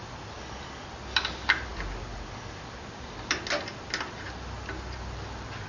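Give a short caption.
Light clicks and taps of small distributor parts being handled and fitted by hand on an old tractor engine: about nine sharp clicks scattered through.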